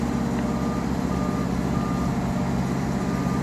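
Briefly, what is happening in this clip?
Wise travel hoist (boat lift) with its engine running in a steady hum and its warning alarm beeping evenly and continuously.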